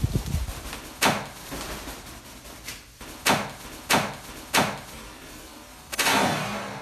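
Blue-and-gold macaw flapping its wings in flight: a series of sharp whooshing wingbeats, three of them about two-thirds of a second apart, and a longer rough flurry near the end.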